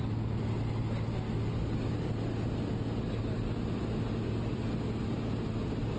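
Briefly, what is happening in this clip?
Light aircraft's engine and propeller droning steadily in flight, a constant low hum, with wind rushing in through the open side door.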